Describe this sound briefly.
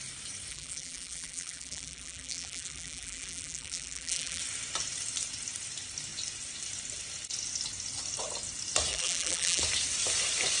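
Ginger-garlic paste sizzling in hot oil in a metal kadai, stirred with a steel spatula that scrapes and taps the pan, at the stage of frying off the paste's raw smell.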